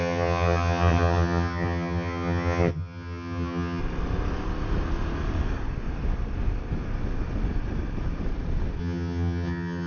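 Road noise from a motorcycle ride in traffic: a steady low rumble of engine and road sound. An engine note rises in pitch over the first couple of seconds, and the sound shifts abruptly about three seconds in.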